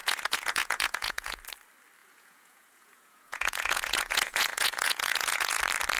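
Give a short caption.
Audience applauding with steady, dense clapping.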